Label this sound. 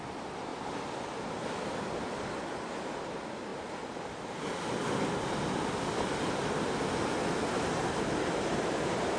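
ocean waves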